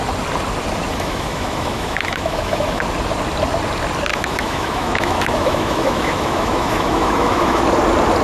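Shallow stream trickling steadily, growing a little louder near the end, with a scattering of short sharp clicks over it.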